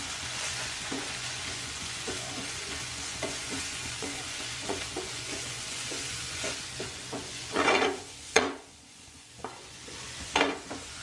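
Chopped onion, tomato and sweet corn sizzling in oil in a nonstick frying pan while a wooden spatula stirs them, its edge ticking and scraping on the pan. The spice masala has just gone in. There are a few louder scrapes near the end.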